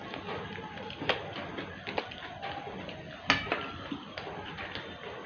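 Pizza being chewed close by, with scattered sharp clicks of lips and mouth, the loudest about three seconds in.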